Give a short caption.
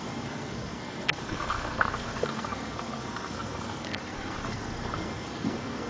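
Gentle water trickling and lapping against a boat.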